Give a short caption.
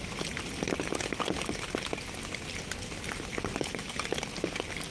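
Steady rain.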